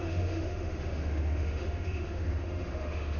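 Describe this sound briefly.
Steady low rumble of a vaporetto's diesel engine under way, heard from the open deck, with the hiss of water and air passing.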